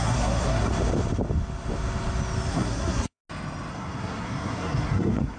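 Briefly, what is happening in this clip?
A heavy diesel engine runs steadily: the Terex RT230 crane's Cummins 5.9-litre six-cylinder turbo diesel.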